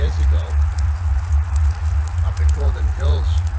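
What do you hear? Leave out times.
Steady low wind rumble on the microphone, with scattered rustles and knocks from clothing and an ice-fishing rod and reel being handled while jigging.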